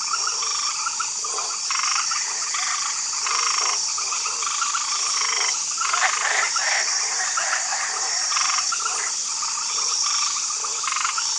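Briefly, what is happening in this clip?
Frog chorus.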